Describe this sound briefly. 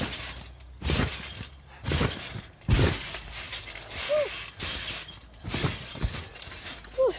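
Trampoline being bounced on.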